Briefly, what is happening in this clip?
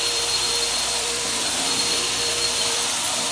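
Bissell PowerForce Helix upright vacuum cleaner running steadily as it is pushed over carpet, with a thin high whine over the motor's rush.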